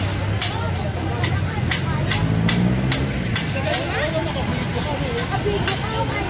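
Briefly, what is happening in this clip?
Busy street sound: several people talking over a motor vehicle engine running nearby.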